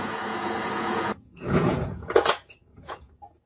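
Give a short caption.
Electric power tool motor running steadily in two stretches.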